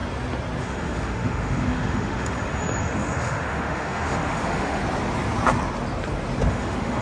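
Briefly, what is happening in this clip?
City street traffic: a steady low hum under continuous road noise.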